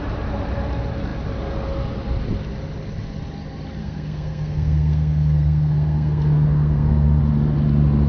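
A motor engine droning with a steady low hum, growing louder about four and a half seconds in.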